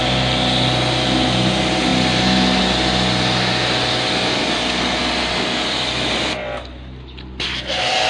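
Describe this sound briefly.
Pressure washer running with a steady motor whine while its jet hisses against a window-type air conditioner's coil, fan and housing, rinsing the unit out.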